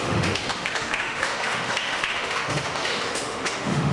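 Audience applauding, a dense patter of many hand claps, with thumps of a handheld microphone being handled as it is passed from one speaker to the next.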